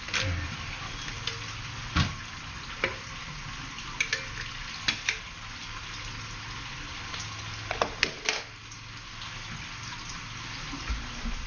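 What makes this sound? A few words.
caulking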